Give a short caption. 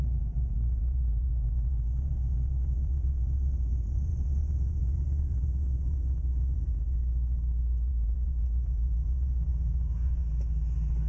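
Vehicle engines idling, a steady deep rumble.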